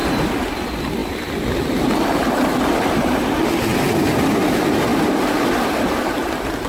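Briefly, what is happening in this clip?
Sea surf.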